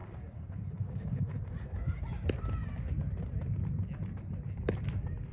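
Softball fielding drill: two sharp smacks of softballs being fielded and caught, about two and a half seconds apart, over a steady low rumble and faint voices of players.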